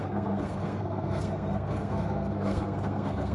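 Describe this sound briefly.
LG direct-drive front-loading washing machine turning its drum with a heavy carpet load: a steady motor hum with repeated knocks and thuds from the tumbling load.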